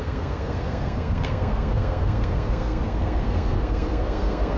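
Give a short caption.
Wind buffeting the microphone on an electric unicycle riding at speed.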